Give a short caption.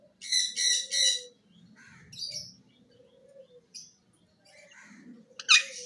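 Alexandrine parakeet giving short high calls in bursts.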